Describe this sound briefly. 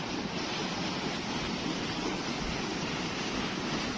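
Pumped water gushing out of a large outlet pipe and splashing into a concrete tank: a loud, steady rushing.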